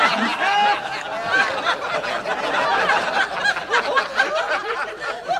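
Studio audience laughing at a punchline: many voices laughing together, loudest at the start and dying down slightly toward the end.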